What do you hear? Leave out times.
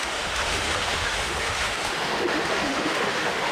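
Stream water running steadily, an even rush with a few brighter gurgles.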